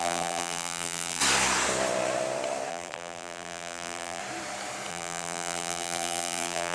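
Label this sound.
motorcycle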